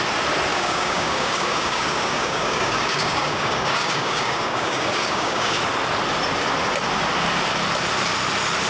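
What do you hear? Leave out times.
Steady, loud road-traffic noise.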